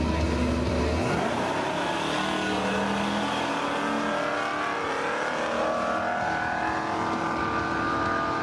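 Two V8 muscle cars, a Ford Mustang and a Pontiac Firebird, launching off a drag-strip start line about a second in and accelerating hard. The engine note rises, drops at a gear change about four and a half seconds in, then rises again.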